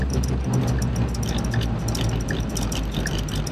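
Road and engine rumble heard inside a vehicle's cab as it slows onto the highway shoulder, with a light regular ticking, the turn signal clicking.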